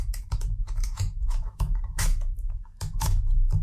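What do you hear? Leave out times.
A cardboard perfume carton being handled and opened: its flaps and inner card insert scrape, rustle and click as the insert is slid out.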